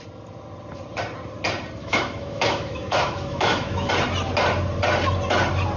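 Steady hammer blows on metal, about two strikes a second, each with a short ring, starting faint and growing louder.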